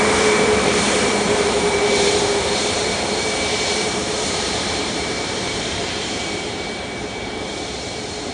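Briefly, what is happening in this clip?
Boeing 737 MAX 8's CFM LEAP-1B jet engines running, a steady whine that slowly fades.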